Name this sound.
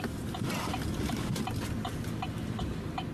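turn signal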